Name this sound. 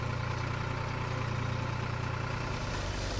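threshing machine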